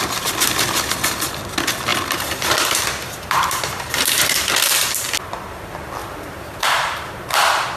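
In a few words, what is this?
nuts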